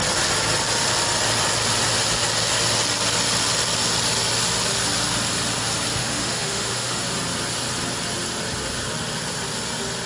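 Tractor engine running steadily as it drives and powers a PTO-driven twin-disc centrifugal fertilizer spreader: a low hum under a steady hiss, slowly growing fainter as the tractor moves away.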